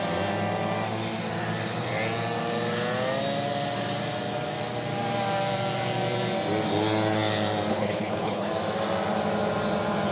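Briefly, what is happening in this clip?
Racing mopeds' small two-stroke engines running hard as they circulate, several at once at different pitches.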